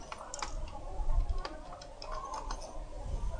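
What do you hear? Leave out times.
Small screwdriver clicking and ticking against screws and the plastic case as the screws inside a Dell Inspiron 7520 laptop are undone, with scattered light taps.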